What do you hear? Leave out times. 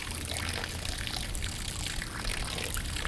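Stream of water from a garden hose pouring steadily and splashing onto the water's surface.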